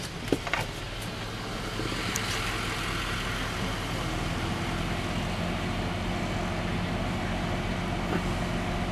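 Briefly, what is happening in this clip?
Car running and pulling slowly forward on wet pavement, heard from inside the cabin.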